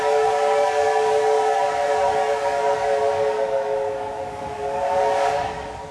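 A steam locomotive whistle sounding one long chord of several notes over the hiss of escaping steam. It swells again near the end, then fades and breaks off.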